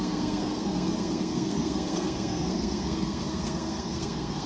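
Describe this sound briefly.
Steady hum of a car's running engine and air-conditioning blower, heard from inside the cabin.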